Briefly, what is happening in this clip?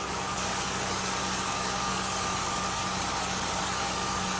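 Fiat 640 tractor's diesel engine running steadily under load, driving a thresher through its PTO shaft, with a wavering high whine over the engine.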